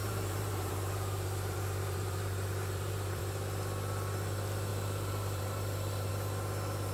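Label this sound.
diesel engine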